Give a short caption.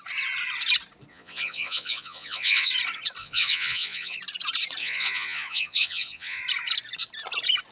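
Budgerigars chattering in repeated bursts of warbling chirps and squawks, with short pauses between bursts.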